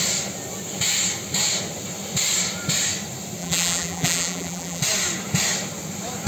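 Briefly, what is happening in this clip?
A 1929 narrow-gauge coal-fired steam locomotive standing with steam up.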